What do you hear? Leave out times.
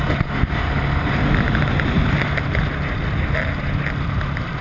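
Kawasaki ER-6n's parallel-twin engine running steadily at road speed, with a couple of brief sharp clicks.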